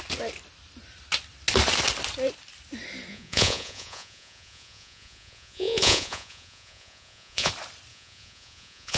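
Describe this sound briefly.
Star fruit dropping onto leaf litter.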